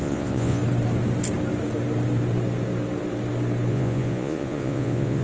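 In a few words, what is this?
sewing machine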